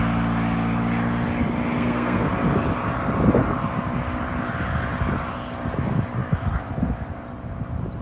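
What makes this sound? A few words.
vehicle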